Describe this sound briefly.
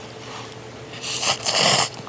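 Blowing on a chopstick-load of hot instant ramen noodles to cool them: a few short breathy puffs.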